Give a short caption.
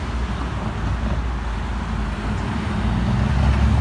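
Road traffic noise.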